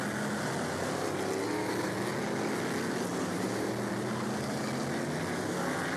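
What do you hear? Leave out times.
A pack of BriSCA F1 stock cars racing round the oval, their big V8 engines running together in many overlapping, repeatedly rising engine notes as the cars accelerate.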